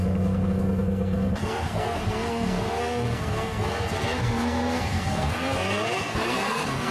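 2004 Yamaha SXV snowmobile's stock three-cylinder two-stroke engine idling steadily, then about a second in it revs up and down again and again as the sled pulls away across the snow.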